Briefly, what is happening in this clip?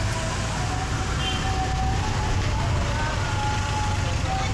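Traffic noise in a slow-moving jam, heard from a motorcycle: a steady low rumble of engines, with faint voices in the background.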